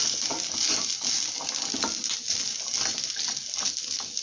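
A spatula stirring boiled chickpeas in a nonstick kadai: soft irregular scrapes and clicks of the chickpeas turning, over a faint sizzle from the hot pan.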